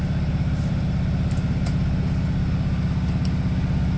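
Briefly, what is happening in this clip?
Class 156 Super Sprinter diesel multiple unit running under way, heard inside the passenger saloon: a steady low drone from its underfloor Cummins diesel engine.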